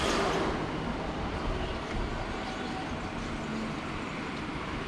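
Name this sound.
bicycle ride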